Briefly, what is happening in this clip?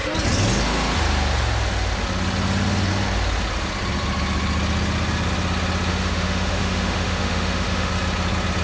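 Husqvarna YTH22V46 riding mower's V-twin engine starting on full choke and running steadily.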